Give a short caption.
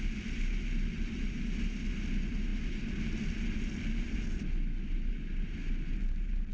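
Steady wind rush over the microphone and road rumble from a velomobile riding along asphalt.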